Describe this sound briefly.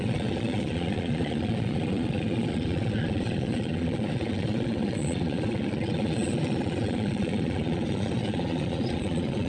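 A small engine running steadily, with an even hum throughout.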